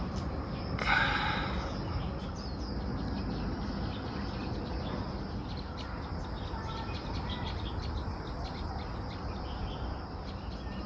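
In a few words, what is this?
insects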